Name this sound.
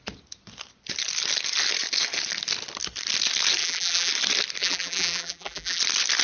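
card pack wrapper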